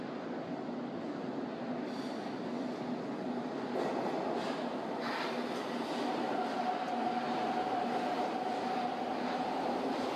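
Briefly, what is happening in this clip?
São Paulo Metro train pulling into an underground station. The running rumble of wheels on rail grows loud as the cars pass close, with a whine that falls in pitch as the train slows.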